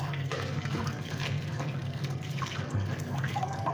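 Small clinks and clatter of plates and cutlery over a steady hiss and low hum.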